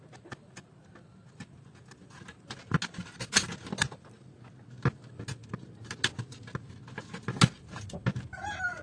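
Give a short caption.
Irregular clicks, taps and clatter of a screwdriver and metal parts being handled on an opened DVD player's sheet-steel chassis.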